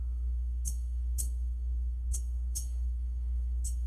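Computer mouse clicking about five times at irregular intervals, over a steady low electrical hum.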